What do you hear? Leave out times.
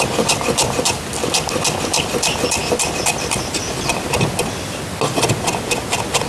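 Chef's knife mincing lemongrass on a wooden cutting board.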